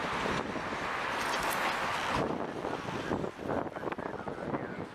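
Freight train of tank cars rolling past below, a steady rumble that turns patchier and uneven about halfway through.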